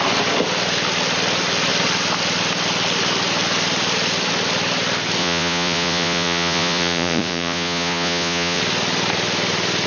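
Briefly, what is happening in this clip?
Small engine-driven water pump running steadily, feeding a highbanker sluice, with water gushing from the spray bar onto the grizzly and washing through the gravel. A few brief knocks of material and buckets.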